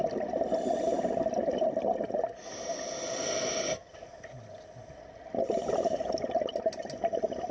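Scuba diver breathing through a regulator underwater: a loud bubbling exhalation, then a hissing inhalation, a short pause, and another bubbling exhalation starting near the end.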